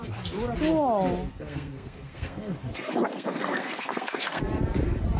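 People's voices, with a long swooping up-and-down exclamation about half a second in. The sound changes abruptly a little over two and a half seconds in.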